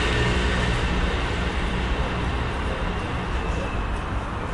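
Steady low rumble of city traffic, with no single vehicle standing out.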